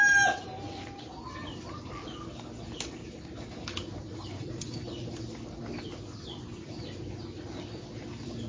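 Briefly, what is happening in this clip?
A rooster crowing.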